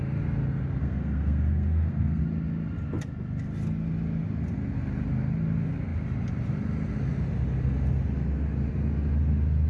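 Steady low rumble of a running vehicle engine, with a few sharp clicks about three seconds in and again later.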